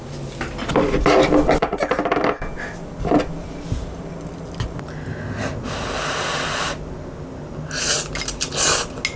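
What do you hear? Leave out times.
Scattered kitchen handling sounds.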